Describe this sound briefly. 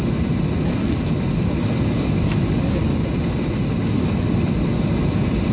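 Cabin noise of a Boeing 737-800 on final approach, heard from a window seat over the wing: a loud, steady low rumble of its CFM56 engines and the airflow, with a faint high engine whine.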